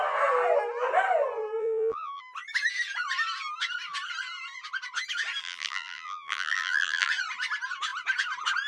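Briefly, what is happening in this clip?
Siberian huskies 'talking' to one another.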